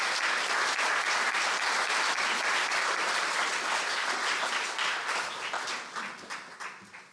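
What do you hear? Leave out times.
Audience applauding, with a few loud single claps standing out.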